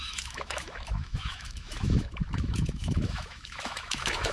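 Hooked speckled trout thrashing and splashing at the surface beside a kayak as it is brought to the net: a run of irregular splashes with a few dull knocks about one and a half to two and a half seconds in.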